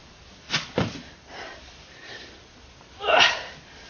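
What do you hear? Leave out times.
A person breathing hard during a dumbbell workout.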